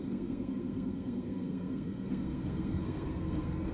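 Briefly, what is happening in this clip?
Burner of a homemade keg foundry furnace running at full heat to melt bronze: a steady low rumble of the flame, with fire blowing out of the lid vent.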